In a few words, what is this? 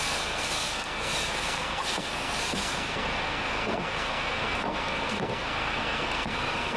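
tail light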